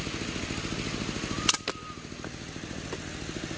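A small engine running steadily, with one sharp crack a little under one and a half seconds in.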